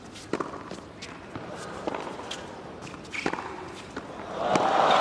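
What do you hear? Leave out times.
Tennis rally.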